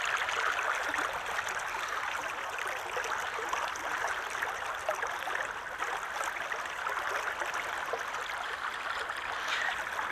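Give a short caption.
Shallow stream running over rocks, a steady rushing and trickling of water.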